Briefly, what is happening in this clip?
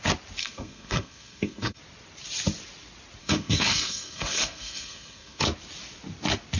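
Thick slime being squeezed and pressed with the fingers, giving about twenty irregular clicks and pops, with short tearing sounds as it is pulled apart.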